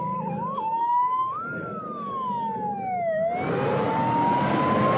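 Fire engine siren wailing, its pitch sliding slowly up and down, as the fire tender approaches. About three and a half seconds in, the louder noise of the vehicle's engine and tyres rises beneath the siren.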